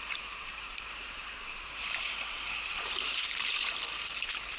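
Shallow stream running over stones, with water splashing and dripping off a nylon cast net as it is hauled out of the water, busiest from about three seconds in.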